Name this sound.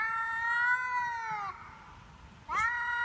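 cat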